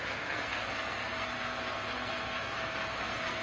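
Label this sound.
truck engine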